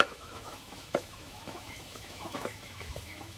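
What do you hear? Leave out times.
Chopped garlic sizzling in hot soybean oil in a nonstick frying pan, stirred with a wooden spatula that scrapes and knocks against the pan in frequent, irregular sharp clicks.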